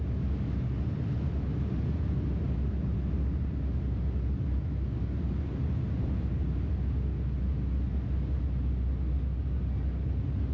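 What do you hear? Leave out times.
Harbour ferry underway: a steady low rumble of its engines and propeller wash under the churning wake, with wind buffeting the microphone on the open stern deck.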